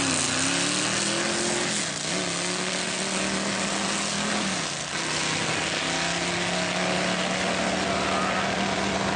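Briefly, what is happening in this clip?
Vintage Mopar drag car's engine at full throttle down the drag strip.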